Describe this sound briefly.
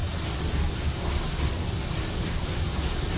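The 1912 paddle steamer Schönbrunn's steam engine running at half speed, a loud, steady mechanical beat from its turning cranks and connecting rods repeating evenly.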